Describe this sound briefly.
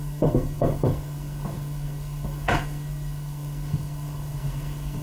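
Marker pen tapping and scraping on a whiteboard while writing: a string of irregular short taps.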